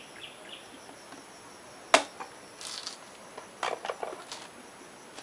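Bolo knife striking the husk of a young coconut to chop it open: one hard, sharp chop about one and a half seconds in, a brief crackle, then several lighter chops around three and a half seconds in.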